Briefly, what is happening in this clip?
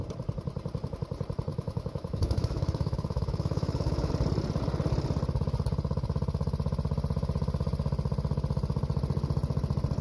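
1968 Wheel Horse lawn tractor's engine running steadily as the tractor mows grass.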